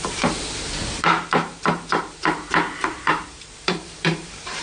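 Kitchen knife chopping pepper on a cutting board: about a dozen quick, sharp strokes at roughly four a second, starting about a second in and stopping about a second before the end.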